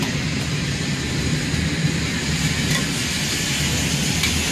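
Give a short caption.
Steady rain in a thunderstorm.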